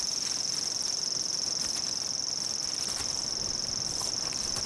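Steady high-pitched insect chirring, a continuous even band of sound, with a few faint ticks in the second half.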